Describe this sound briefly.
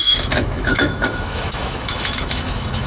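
Ratchet wrench clicking in two short rasping bursts as the large outer axle nut on a heavy truck's rear hub is turned off. A few light metallic clicks follow.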